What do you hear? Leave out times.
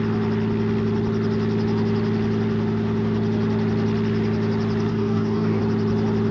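Robinson R44 Raven II helicopter running on the ground before lift-off, its Lycoming IO-540 flat-six engine and turning main rotor giving a loud, steady hum that does not change.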